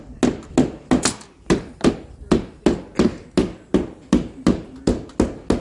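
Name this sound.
hammer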